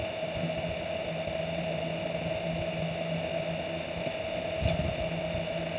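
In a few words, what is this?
scissors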